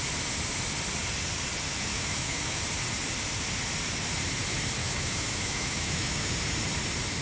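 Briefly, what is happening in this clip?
Deckel Maho DMU80T CNC milling machine running a high-speed milling program, its spindle at about 9,500 rpm, giving a steady hum with a few faint tones.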